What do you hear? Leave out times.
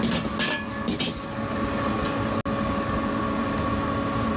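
Metal spatula scraping and clanking against a wok as rice is stir-fried.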